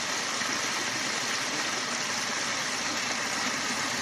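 Water running over a rock ledge and splashing into a pool below, a steady rushing without a break.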